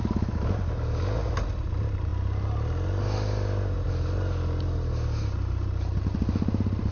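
Benelli 302S motorcycle's 300 cc parallel-twin engine running at low revs as the bike moves off slowly, its pitch rising and falling briefly about halfway through.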